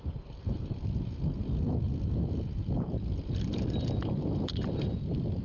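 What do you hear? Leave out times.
Wind rushing over the microphone and tyre rumble from a bicycle riding along a paved path, a loud uneven rumble.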